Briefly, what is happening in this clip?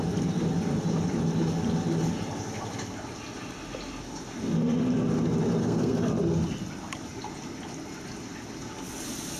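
Semiconductor wet bench running: water flowing in its process and rinse tanks over a steady machine hum.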